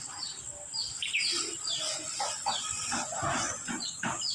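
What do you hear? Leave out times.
Birds chirping in short repeated notes over a steady high insect drone, with scattered short rustling tears as a goat crops grass and clover.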